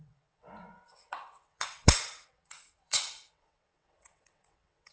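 A few sharp knocks, the loudest about two seconds in and another about a second later, then a few faint clicks: an egg being knocked against the rim of a mixing bowl to crack it.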